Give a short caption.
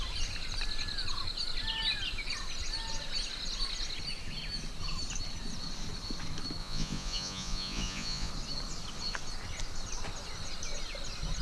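Outdoor ambience of wild birds calling with short chirps over a steady, high-pitched trill of rapid pulses, with a low wind rumble underneath.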